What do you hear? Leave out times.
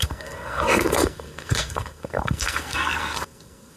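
Close-miked eating.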